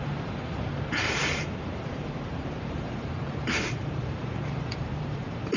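Two soft breathy exhales, one about a second in and a shorter one about three seconds in, over a low steady hum. A voice cuts in loudly just before the end.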